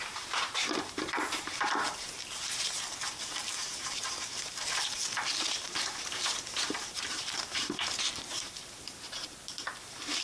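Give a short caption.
Light handling noises of the lathe's RPM gauge face panel and small parts being fitted: scattered small clicks, taps and rustling.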